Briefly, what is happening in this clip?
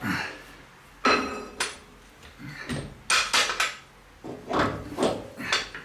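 Irregular metal clanks and knocks of a long steel steering linkage bar being handled and lifted into place under a truck's front axle.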